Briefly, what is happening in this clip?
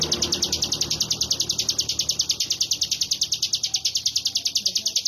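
Ciblek gunung (a prinia) singing a continuous, very fast buzzing trill in the 'konslet' style, like an electric short-circuit.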